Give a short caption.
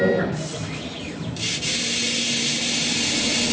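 A CO2 laser engraver with a rotary attachment starting a job. A short beep.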